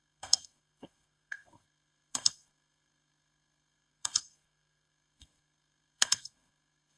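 Computer mouse clicks: four short clicks or quick double clicks, about two seconds apart.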